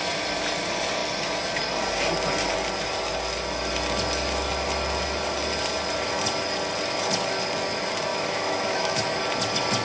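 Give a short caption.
Heavy lathe taking a roughing cut in solid steel plate: the spindle and gearbox run with a steady whine, and the tool peels off a thick chip that crackles and clatters as it breaks.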